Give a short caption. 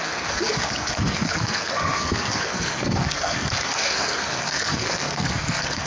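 Small lake waves lapping and washing around rocks at the shoreline, a steady soft watery wash, with occasional gusts of wind on the microphone.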